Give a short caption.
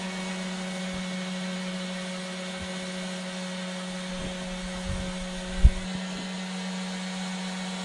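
Steady low electrical hum.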